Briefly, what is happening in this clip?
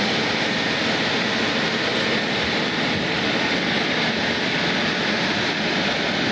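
Large diesel engine of a tracked trencher running hard, a loud steady drone with a constant low hum.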